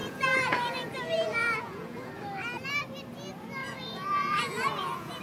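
Young children's high-pitched voices, calling out and chattering in several short bursts with sliding pitch.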